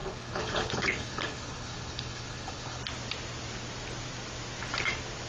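Mostly quiet, with a handful of faint, irregular clicks and ticks from a small pet bird bathing in water.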